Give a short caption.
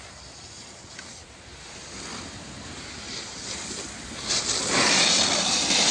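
Wind rushing over the microphone.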